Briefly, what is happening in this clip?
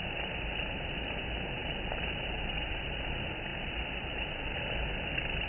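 Honey bees buzzing around a wooden hive as robber bees crowd a gap in it: a steady, even hum of many wings.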